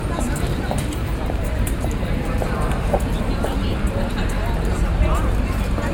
Barcelona: Plaza George Orwell
Recorded at Plaza George Orwell in Barcelona, a square famous for its surveillance cameras. It seems a joke, but its real.